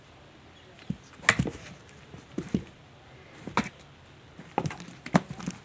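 Kitten moving about in a plastic basket: about half a dozen light knocks and scratchy clicks, spaced irregularly, from its paws and claws on the plastic and cloth.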